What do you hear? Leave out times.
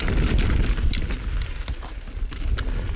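Mountain bike being ridden over rough trail: wind buffeting the camera microphone with a low rumble, and a scatter of clicks and rattles from the tyres and bike over rocks and roots.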